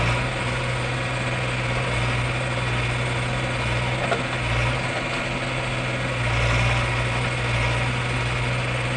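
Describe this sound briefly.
JCB 3DX backhoe loader's diesel engine running as the machine works a soil pile.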